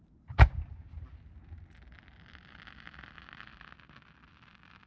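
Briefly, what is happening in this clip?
Aerial fireworks.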